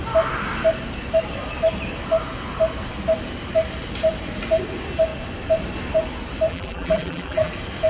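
A steady train of short, identical pitched notes, about two a second, over faint squeaks from macaques in the tree.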